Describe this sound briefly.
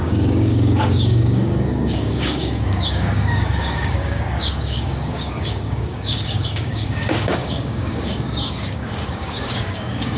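A dog splashing about in a plastic basin of water.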